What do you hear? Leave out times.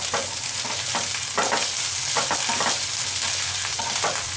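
Diced green capsicum, onion and garlic sizzling in oil in a non-stick pan. A wooden spatula stirs them, scraping and tapping against the pan at irregular intervals.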